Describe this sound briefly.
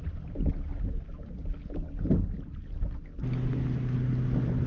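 Wind and water slapping around a bass boat with scattered small clicks.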